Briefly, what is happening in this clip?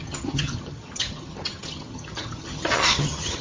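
A person chewing a mouthful of spicy instant noodles.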